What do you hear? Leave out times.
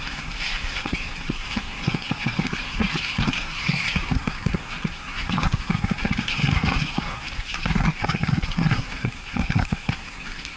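Bicycle riding over a bumpy dirt and gravel track: tyres crunching and the bike rattling and knocking with every bump, over a steady rush of wind noise.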